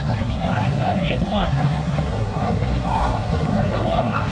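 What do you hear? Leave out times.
Indistinct chatter of several people talking around a busy street-market fish stall, over a steady low hum.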